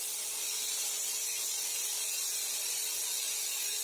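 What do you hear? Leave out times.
Electric drill driving a small cutting disc on a mandrel, cutting through a metal nail with a steady high grinding hiss.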